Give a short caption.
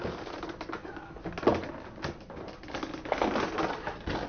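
Rigid plastic clamshell packaging being opened and handled: irregular crackles, clicks and knocks as the electric fence charger is lifted out of it.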